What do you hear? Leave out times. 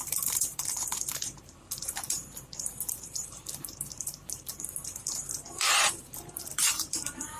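Steel spoon stirring thick tamarind-jaggery chutney in a kadhai, with irregular scraping and light clicks of the spoon against the pan.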